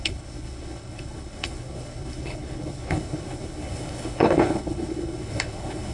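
Scattered sharp clicks and knocks, about six in all, the loudest a short cluster about four seconds in, over a low steady hum.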